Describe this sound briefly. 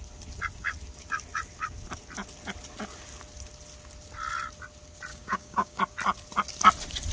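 A flock of mallard ducks quacking and pecking while they feed on peas from the grass, in several runs of quick, short sounds.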